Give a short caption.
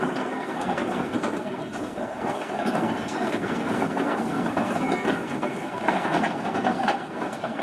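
Steam roller moving off slowly: a busy clattering and ticking of its motion and gearing over the rumble of the iron rolls.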